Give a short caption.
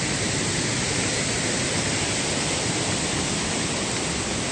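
Steady rushing of a mountain stream's white water.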